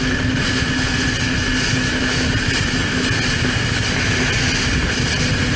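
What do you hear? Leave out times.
Jet ski engine running under way, a steady hum over a dense rumble of wind on the handlebar-mounted camera's microphone and water against the hull.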